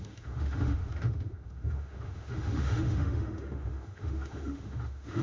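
Water sloshing against the hull of a small aluminium boat, with wind buffeting the microphone in an uneven low rumble. Near the end comes a splash as a hooked Port Jackson shark thrashes at the surface beside the boat.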